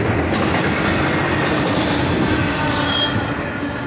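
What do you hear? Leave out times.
Double-stack intermodal freight train's well cars rolling past at speed, steel wheels clattering over the rail joints.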